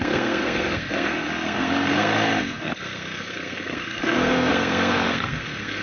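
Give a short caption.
Dirt bike engine revving up and down over and over as the throttle is worked along a rough trail, with scattered knocks and rattles throughout.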